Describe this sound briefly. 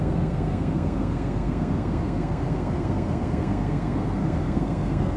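Steady cabin noise inside a Boeing 747-400: an even low rumble with a rush of air that does not change.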